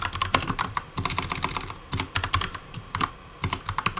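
Typing on a computer keyboard: a run of quick, irregular key clicks, with a brief pause about three seconds in.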